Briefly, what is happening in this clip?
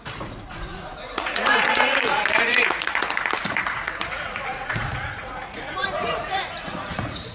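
Basketball game in a gym: the ball bouncing on the hardwood court amid players' and spectators' voices, echoing in the large hall.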